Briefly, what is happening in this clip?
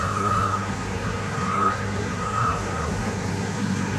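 Caterpillar 340F demolition excavator's diesel engine running steadily while its long-reach jaw works the concrete of a building, with scattered sharp cracks of breaking concrete and falling debris.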